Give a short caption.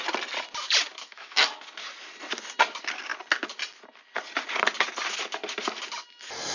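Masking tape being pulled off the roll and laid down on cardboard.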